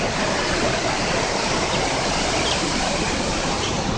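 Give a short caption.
Sea surf washing in and breaking on a shallow sandy beach, a steady rush of water, with wind rumbling on the microphone.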